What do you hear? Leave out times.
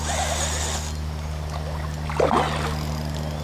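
Electric power-assist fishing reel winding in short bursts while a hooked carp is played, over a steady low hum.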